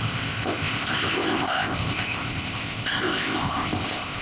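Pieces of bone-in meat in yogurt masala sizzling in hot oil in a metal pot while a spatula stirs them. There are several irregular scraping strokes against the pot over a steady sizzle: the bhuna stage, frying the masala and meat dry.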